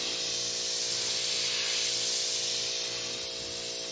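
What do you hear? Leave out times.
Pressure washer jet spraying a boat's swim platform: a steady hiss of spray over the constant hum of the washer running.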